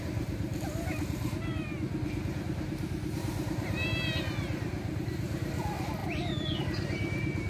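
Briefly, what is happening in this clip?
Kittens mewing, a string of short high calls that rise and fall in pitch, coming again and again, over a steady low rumble.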